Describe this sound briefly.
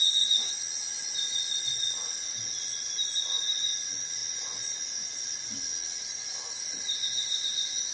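A steady chorus of insects: several constant high whines held throughout.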